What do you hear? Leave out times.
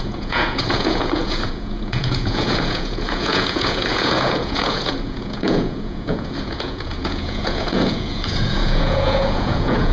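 Plastic mailing bag and plastic blister packaging crinkling as items are taken out by hand, with several sharp knocks of objects set down on a glass tabletop.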